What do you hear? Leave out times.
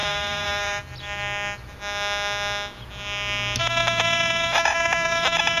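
Metal detector audio from a 6x10 double-D search coil.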